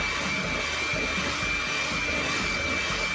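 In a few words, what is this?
hand mixer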